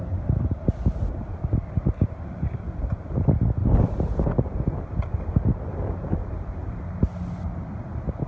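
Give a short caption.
Wind buffeting the phone microphone in uneven gusts, over the rumble of traffic on a road bridge.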